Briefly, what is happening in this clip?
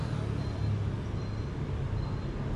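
Street traffic: engines of passing motor vehicles running steadily.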